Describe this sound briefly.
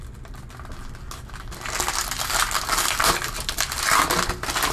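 Hands tearing open and crinkling the wrappers of Panini Select soccer card packs, with sharp clicks and rustles as the cards are handled.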